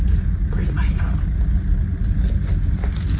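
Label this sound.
packet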